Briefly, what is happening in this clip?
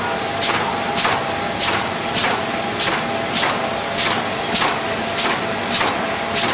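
Automatic four-colour container screen printer running.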